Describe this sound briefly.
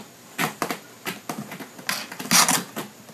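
Kittens scuffling on a plastic litter box: irregular light clicks and scratches of claws and paws on the plastic and the litter mat.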